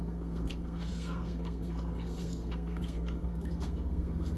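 A person chewing a mouthful of soft baked spaghetti squash, with faint mouth clicks and smacks, over a steady low hum.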